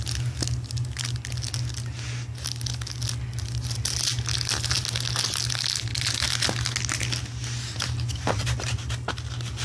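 Plastic wrapper of a trading-card deck crinkling and tearing as it is pulled open, in irregular crackles that get louder around the middle, over a steady low hum.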